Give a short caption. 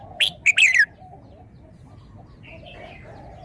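Birds calling.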